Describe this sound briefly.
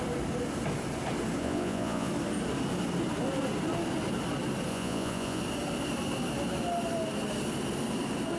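Tokyo Metro 10000 series subway train pulling into the platform and slowing, its wheels and motors running loudly with wavering whines.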